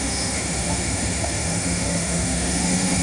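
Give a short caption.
0 gauge model train running slowly along the track.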